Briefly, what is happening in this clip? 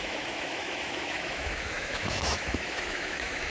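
Shallow stream water flowing steadily over a sandy bed, an even rushing trickle.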